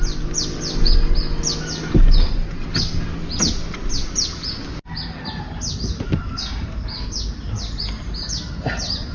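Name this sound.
bird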